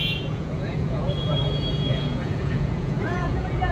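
A steady low mechanical drone with indistinct crowd voices behind it. A high tone cuts off just after the start, and a faint thin whistle-like tone sounds between about one and two seconds in.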